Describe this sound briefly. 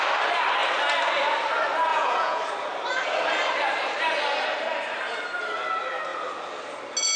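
Voices shouting across a large echoing sports hall during an amateur boxing bout.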